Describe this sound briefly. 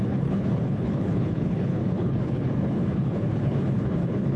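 Steady cabin noise inside an Embraer E170 climbing after takeoff: the low drone of its two GE CF34-8E turbofan engines blended with the rush of air along the fuselage, unchanging throughout.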